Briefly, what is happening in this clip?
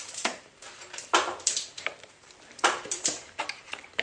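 Irregular clicks and knocks of hard plastic parts being handled as the drain pan of a split air-conditioner indoor unit is unclipped and taken off.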